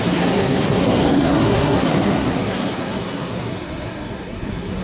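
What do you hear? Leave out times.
Atlantic surf breaking and washing up a sand-and-pebble beach, the roar swelling and easing in two long surges.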